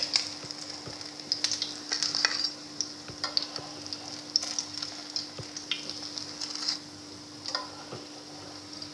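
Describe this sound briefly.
Hot oil sizzling and crackling in a frying pan as breaded potato-and-egg kababs shallow-fry, with scattered sharp clicks of metal tongs lifting them out onto a plate. A steady low hum runs underneath.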